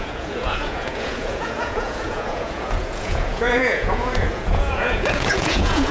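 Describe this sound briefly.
Boxing arena ambience: voices shouting and calling out throughout, with sharp slaps of gloved punches landing now and then.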